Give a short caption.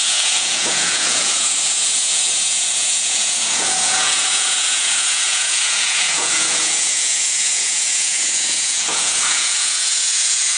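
16A class Garratt steam locomotive hissing steadily as steam jets from around its cylinders, a loud, even hiss.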